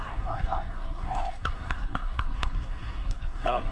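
People's voices calling out over a steady low outdoor rumble, with a quick run of about six sharp knocks around the middle.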